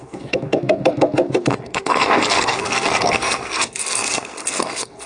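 Stick welding aluminium: the arc sputters in a fast run of sharp crackles as the aluminium rod strikes, then settles into a steady crackling hiss as the rod burns onto the bowsprit.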